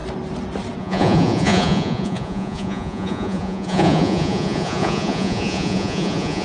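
Several clunks and rattles from a steel vertical cardboard baler's loading door and chamber as it is handled and loaded, over a steady low hum.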